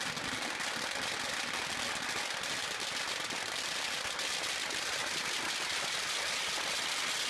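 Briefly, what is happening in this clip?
Long strings of red Chinese firecrackers going off in one unbroken, rapid crackle of loud bangs, without a pause.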